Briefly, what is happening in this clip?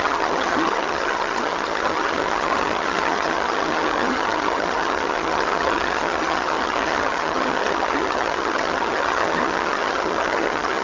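Steady rush of flowing river water.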